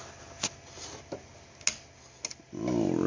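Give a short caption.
A few sharp clicks and some light clatter.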